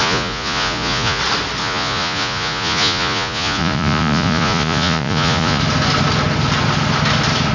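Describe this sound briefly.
Outdoor ambience of dense pattering and crackling with many small taps.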